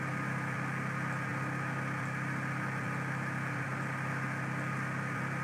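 Steady low background hum with a thin, faint high tone held above it.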